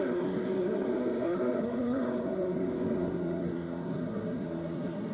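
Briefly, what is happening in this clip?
ACA Allertor 125 rotating outdoor warning siren sounding a steady tone, the Alert signal of its test cycle, with no rise and fall in pitch.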